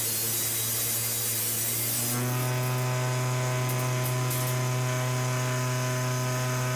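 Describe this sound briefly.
Homemade table saw with a 7-inch blade on an AC motor, ripping a thin strip off a board: blade cutting noise over a steady motor hum.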